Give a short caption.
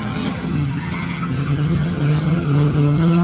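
Turbocharged Nissan Silvia S14 drifting on a wet skid pad.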